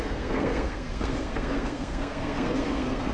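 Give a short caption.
Wind rushing over the camera microphone while a Specialized Turbo Levo e-mountain bike rides fast down a dirt jump line, with tyres rolling on the trail and frequent knocks and rattles from the bike.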